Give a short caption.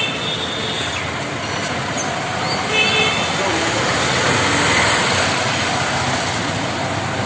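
Steady road-traffic noise with two short vehicle horn toots.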